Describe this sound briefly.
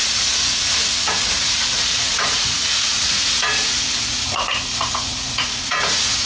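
Chopped okra and corn sizzling in oil in a stainless-steel skillet. A wooden spoon scrapes and knocks against the bowl and pan as the vegetables are tipped in and stirred, giving scattered sharp clicks over a steady sizzle.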